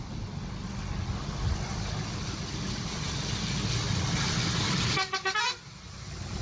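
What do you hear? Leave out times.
Road vehicle passing: its engine and tyre noise swell steadily.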